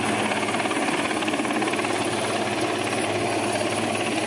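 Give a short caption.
Steady engine drone of a small boat under way, mixed with wind and rushing water noise.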